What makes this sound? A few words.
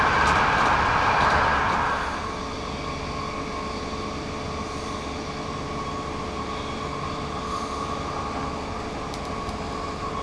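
train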